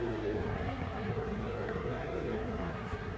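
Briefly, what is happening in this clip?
A native instrument plays long held notes that step and glide down from one pitch to a slightly lower one a few times, over a steady rushing background noise.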